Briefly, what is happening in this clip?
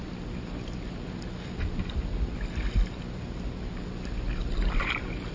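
Kayak paddles dipping into calm water: faint, occasional splashes and drips from the blades.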